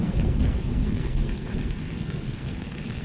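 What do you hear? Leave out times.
Thunderstorm: rain falling steadily under low, rolling thunder.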